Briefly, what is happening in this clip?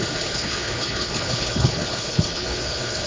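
DeWalt Powershop radial arm saw running, its blade crosscutting a bundle of cherry and oak 2x2s.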